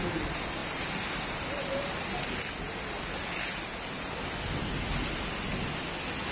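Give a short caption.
Steady rushing noise of heavy rain and fast-flowing floodwater.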